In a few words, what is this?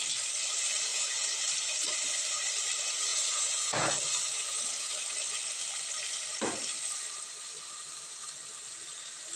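cooking pot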